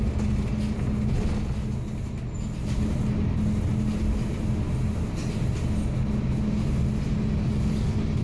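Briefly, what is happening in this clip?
Inside a city bus in slow, stop-start traffic: a steady low rumble of running and road noise.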